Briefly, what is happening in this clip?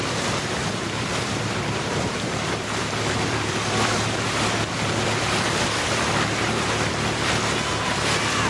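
Wind buffeting the microphone and water rushing past, over the low steady hum of a motor launch's engine following the race.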